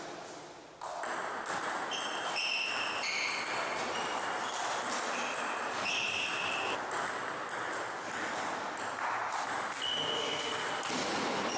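Table tennis ball clicking rapidly and repeatedly off bats and table during rallies, some hits with a short high ring, over a steady background noise of the hall.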